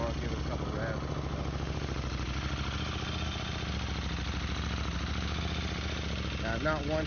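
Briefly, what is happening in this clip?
KTM 890 Duke R's parallel-twin engine on a cold start.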